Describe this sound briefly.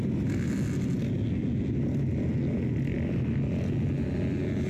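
Several racing motorcycles running hard around a dirt oval. Their engine notes drone without a break, and the pitch drops steeply several times as bikes go by.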